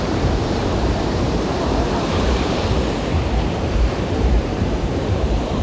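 Ocean surf breaking and washing up the beach in a steady hiss, with wind buffeting the microphone in irregular low rumbles.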